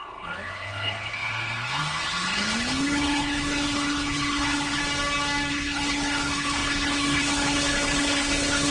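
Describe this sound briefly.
Turnigy SK4250 650KV brushless outrunner motor turning an 11x7 propeller at full throttle on a 4S battery, about 8,500 rpm.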